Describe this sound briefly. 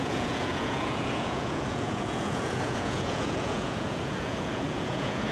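Busy city-street traffic: a steady wash of motor-scooter and car engines and tyre noise.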